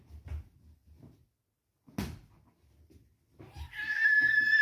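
A toddler's loud, high-pitched squeal, held for over a second near the end, before a burst of laughter. Before it come a few soft low thumps and one sharp knock.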